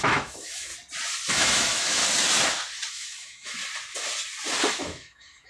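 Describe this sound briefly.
Packaging being handled: plastic wrap and foam packing rustling and scraping as a boxed subwoofer is lifted out and unwrapped.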